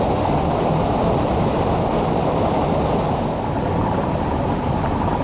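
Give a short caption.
A mountain headwater stream rushing over boulders and small riffles in a steady, even flow.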